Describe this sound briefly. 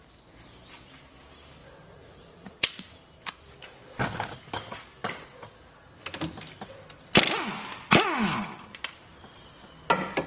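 Metal clinks and knocks of a spanner on the upper nut of a front stabilizer link.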